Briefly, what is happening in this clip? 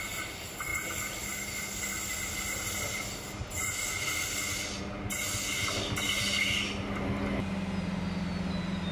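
Adelaide Metro 3000-class diesel railcar passing on curved track.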